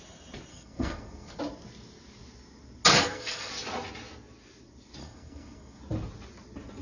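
Metal baking tray knocking and sliding onto an oven's wire rack, with the loudest clatter about two and a half seconds in, then a thump near the end as the oven door shuts.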